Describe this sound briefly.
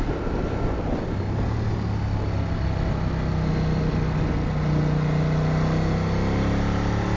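Ducati Monster 821's L-twin engine running under way on the road, with wind noise over the microphone.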